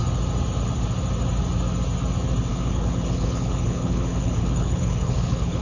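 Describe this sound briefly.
Steady low background rumble with a constant high-pitched buzz above it; no distinct event stands out.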